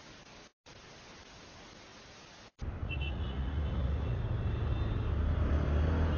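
A flat static-like hiss that cuts off abruptly twice, then from about two and a half seconds in, a Bajaj Pulsar 220's single-cylinder engine running steadily under way in city traffic, with road noise. The riding is the louder part.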